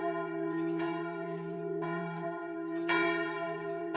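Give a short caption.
Bronze church bells cast by Luigi Magni, from a three-bell set in E-flat major, swung full circle by ropes and ringing.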